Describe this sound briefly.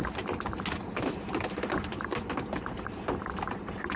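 Freshly caught mackerel flapping and drumming its tail against the boat's wooden thwart and plastic crates, a run of quick, irregular taps, over a low steady hum.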